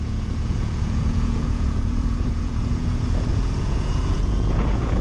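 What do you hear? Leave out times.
Adventure motorcycle being ridden: steady engine and road-wind noise.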